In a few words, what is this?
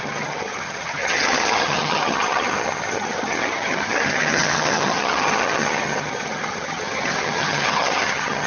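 water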